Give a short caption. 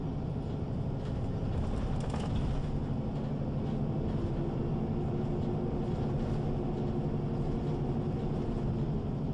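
Mercedes-Benz Citaro (O 530) city bus's diesel engine running while the bus is under way.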